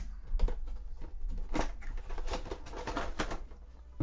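Cardboard toy packaging being opened and a clear plastic blister tray slid out of it: a sharp crack right at the start, then irregular crinkling and rustling of plastic against cardboard.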